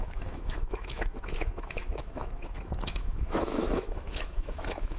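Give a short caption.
Close-miked wet chewing of braised meat in sauce, with lip smacks and many small sticky clicks, and squelching as gloved hands pull the pieces apart.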